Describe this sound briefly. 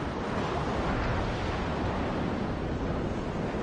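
Ocean surf washing and breaking in the shallows, a steady loud rush, with wind buffeting the microphone.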